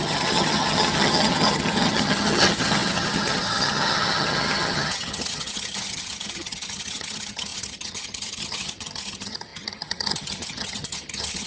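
Ground fountain firework spraying sparks with a loud, steady hiss and dense crackling. About halfway through the hiss thins and the crackle goes on as scattered sharp pops.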